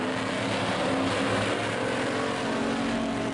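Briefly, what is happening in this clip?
A pack of hobby-class pickup race trucks running on an oval track: several engines at once, rising and falling in pitch as the trucks work through the turns and down the straights.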